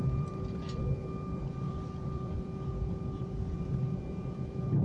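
Airbus A319 cabin noise while taxiing: the IAE V2500 turbofans at low thrust give a steady rumble with a faint constant whine. Two dull thumps come close together near the end.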